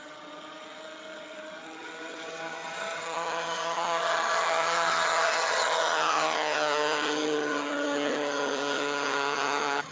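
RC model airplane's motor and propeller droning through a low pass, growing louder as it approaches and dropping in pitch as it goes by. The sound cuts off suddenly near the end.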